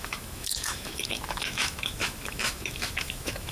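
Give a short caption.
Close-miked chewing and wet mouth sounds of someone eating sauce-smothered loaded fries with grilled onions, as in an ASMR eating recording. Many irregular sharp clicks and smacks run throughout.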